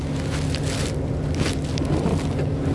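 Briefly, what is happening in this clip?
A heavy machinery engine running at a steady pitch, fading briefly a few times, with scattered clicks and rattles over it.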